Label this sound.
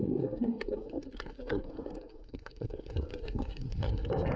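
underwater water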